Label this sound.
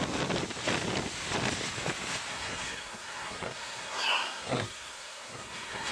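wind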